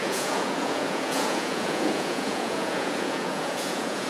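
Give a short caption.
240 kg double-arm dough mixer running, its motor, gearing and mixing arms working a large batch of bread dough in a steady loud mechanical rush, with sharp knocks now and then.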